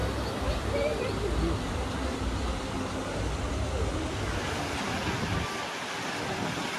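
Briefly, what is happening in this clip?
Steady rush of a small waterfall into a pond.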